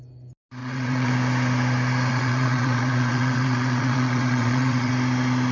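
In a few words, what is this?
engine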